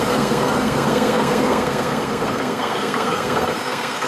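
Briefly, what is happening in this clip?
ChME3 shunting diesel locomotive, with its six-cylinder ČKD diesel running, moving slowly past at the head of a train of covered hopper wagons.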